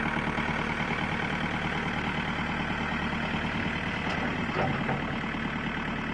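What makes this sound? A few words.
tractor engine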